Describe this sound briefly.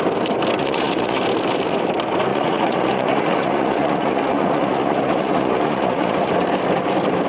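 Automatic car wash heard from inside the car: a steady rush of water spraying and running over the windscreen and body, with the wash machinery running.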